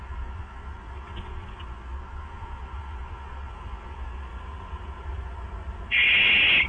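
Barn owl giving one harsh, hissing screech, under a second long, about five and a half seconds in, over a faint steady low hum.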